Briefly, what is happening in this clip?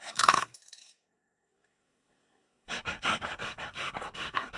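A cast-iron bulldog mechanical bank working.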